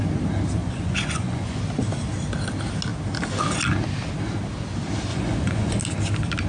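A tape roll is fitted into a plastic Scotch C60 desktop tape dispenser, with a few sharp clicks and handling sounds. The loudest click comes about three and a half seconds in, as the roll seats in the holder, and a quick double click follows about two seconds later.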